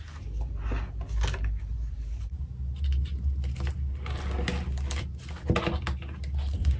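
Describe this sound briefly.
Clear plastic binder sleeves rustling, crinkling and clicking as pages holding photo prints are turned one after another in a ring binder, with many sharp taps and ticks of the plastic.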